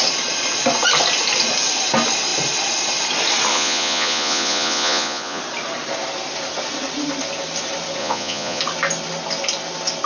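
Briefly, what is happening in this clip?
Tap water running and splashing into a stainless steel sink as filter cartridges full of filtration media are rinsed under it, with scattered clicks and knocks of the plastic housings.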